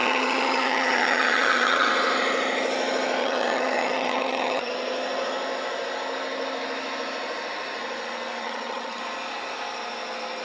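Radio-controlled scale model Komatsu HD405 dump truck driving, its motor and drivetrain running with a steady, mechanical hum. The sound drops abruptly in level about four and a half seconds in.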